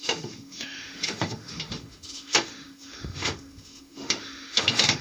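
Thin planed tulipwood strips knocking and clattering against each other and the metal table as they are handled and stood together: a string of light, separate knocks.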